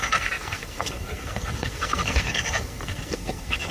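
Staffordshire bull terrier panting in short, irregular breaths.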